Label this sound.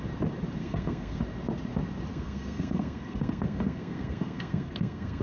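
fireworks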